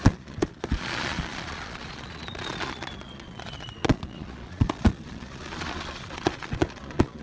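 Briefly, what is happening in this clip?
Aerial firework shells bursting in quick, irregular succession: sharp bangs mixed with the crackle of sparkling stars.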